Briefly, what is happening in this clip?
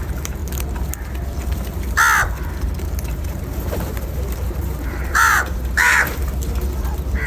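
Crows cawing: many short, harsh calls, singly and in quick bunches of two or three, over a steady low hum.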